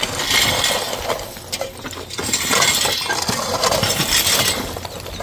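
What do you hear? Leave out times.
Shovels and a rake scraping over stony dirt ground, with loose stones clinking and rattling, in repeated irregular strokes.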